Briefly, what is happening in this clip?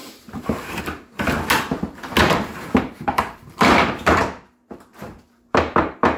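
Irregular knocking, thudding and scraping as coop parts are handled and fitted.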